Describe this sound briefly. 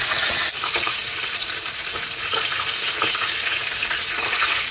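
Starch-coated ribbon fish pieces deep-frying in a shallow pan of hot oil: a steady, dense sizzle and crackle of bubbling oil.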